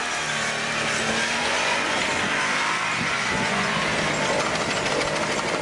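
Jeep Wrangler JKU engine revving hard under load on a steep dirt climb, its tyres spinning and throwing dirt.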